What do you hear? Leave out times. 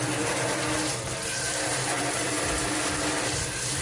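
Kitchen tap running into a sink, a steady rush of water, with a few knocks of dishes or pots.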